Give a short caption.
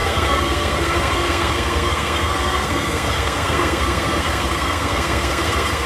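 A benchtop drill press runs steadily with a steady hum, spinning a leather edge burnisher while a leather strap's edge is held against it to slick the edge down.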